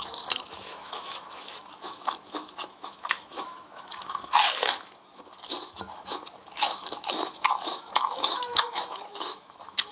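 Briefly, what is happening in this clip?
Close-miked chewing of crunchy fried grasshoppers: many sharp crunches.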